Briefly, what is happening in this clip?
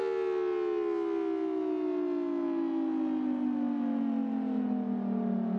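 Federal Signal Thunderbolt 1000ATSC rotating outdoor warning siren sounding a steady tone made of several pitches at once.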